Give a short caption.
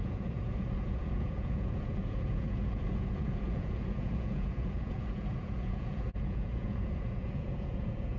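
Steady road and engine noise inside a car's cabin while driving on a smooth asphalt road, with a deep low rumble.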